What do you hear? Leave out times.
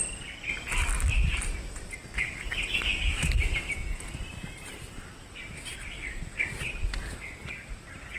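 Birds chirping and calling over and over, with a faint steady high-pitched tone underneath and scattered knocks and low thumps.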